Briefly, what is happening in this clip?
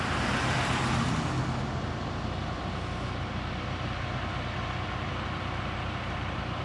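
Car engine idling at a red light while other cars pass with swelling road noise.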